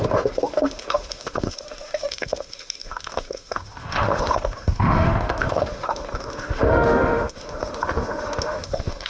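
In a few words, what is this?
water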